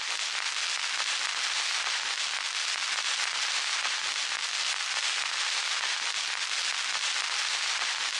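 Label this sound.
electronic music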